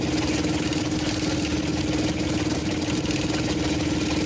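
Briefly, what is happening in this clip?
Motorized outrigger fishing boat's engine running steadily, a constant drone with a low rumble.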